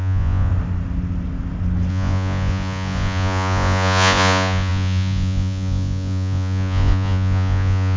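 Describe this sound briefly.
Small waves breaking and washing up a sandy beach, the wash swelling and fading at irregular intervals over a steady low rumble.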